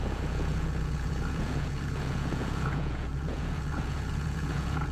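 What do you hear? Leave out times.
Light tailwheel airplane's piston engine and propeller running steadily while it taxis.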